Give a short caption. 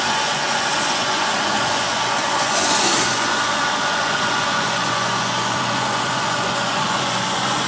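Snowmaking cannon running with a steady mechanical hum and hiss.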